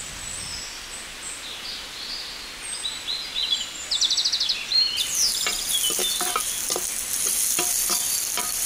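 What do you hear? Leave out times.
A clay pot set down on a clay cookstove.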